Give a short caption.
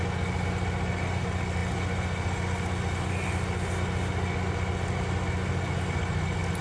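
Diesel locomotive of a stopped MARC commuter train idling, a steady, unchanging low drone.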